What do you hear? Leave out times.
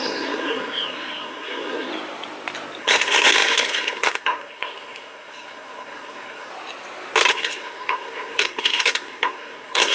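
Clam shells clicking and scraping against each other in several short bursts of hard clinks as they are handled and prised open.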